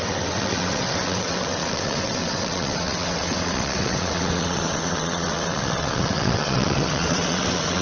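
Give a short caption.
A steady low engine hum over the wash of breaking surf.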